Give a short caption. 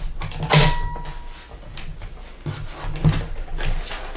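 Plastic knocks and clicks of a laptop being handled on a desk as its battery is seated.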